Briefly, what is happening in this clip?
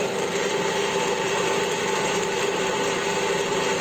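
WEISAN CJM360 metal lathe turning a thick-walled steel pipe at about 600 rpm, the cutter taking a dry cut with no coolant. A steady machining whine over an even hiss.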